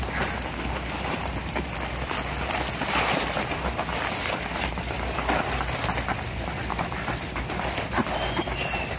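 An insect in the forest calling, a high, rapid chain of evenly spaced pulses that breaks off briefly twice, about five and a half seconds in and about eight and a half seconds in. Faint rustling and light clicks of things being handled lie beneath it.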